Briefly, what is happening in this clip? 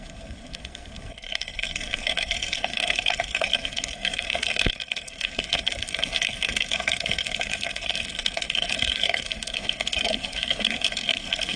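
Dense crackle of snapping shrimp heard underwater through a submerged camera, a steady fizz of tiny clicks.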